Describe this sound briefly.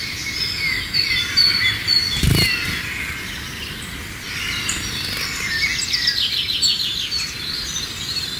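Songbirds singing.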